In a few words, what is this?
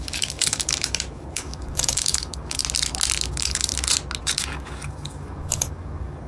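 candy wrapper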